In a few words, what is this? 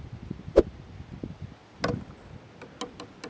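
deer footsteps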